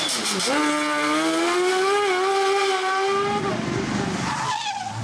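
Racing sports prototype's engine at high revs. The revs drop sharply about half a second in, then climb steadily as the car accelerates out of the corner. A little past halfway the clear engine note breaks off and a rougher, noisier engine sound takes over.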